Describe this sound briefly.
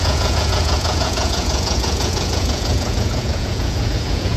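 Antique farm tractors driving slowly past one after another, their engines running steadily with a low rumble, among them John Deere two-cylinder tractors.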